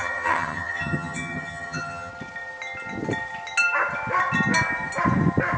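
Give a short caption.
Wind chimes ringing, with several metal tones struck over and over and left to ring. Two clusters of strikes stand out.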